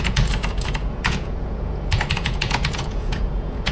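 Typing on a computer keyboard: quick runs of key clicks, a dense run at the start and another a little after two seconds, with a short pause between and scattered single keystrokes near the end.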